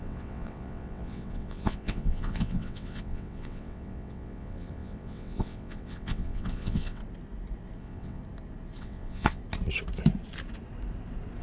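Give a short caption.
Trading cards in clear rigid plastic toploaders being handled and stacked on a table mat, with scattered light plastic clicks and slides.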